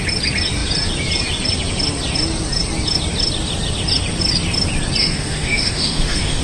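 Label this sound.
insects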